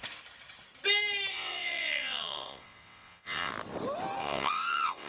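Loud yelling with no words: a long cry that falls in pitch starts about a second in, then more shouts and cries over a rushing noise in the second half.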